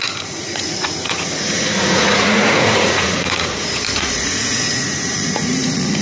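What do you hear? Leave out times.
Light clicks and knocks of tool and machine parts being handled.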